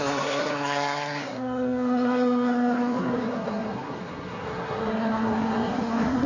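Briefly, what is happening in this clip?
Race car engines running hard as a string of cars passes one after another, their pitch rising and falling through gear changes, with about four loud swells as groups of cars go by.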